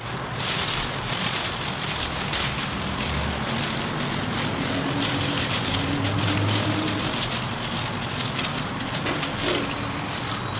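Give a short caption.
Thin disposable plastic gloves crinkling and rustling as gloved hands squeeze and shape mashed potato around carrot sticks, a continuous crackly rustle with soft squishing.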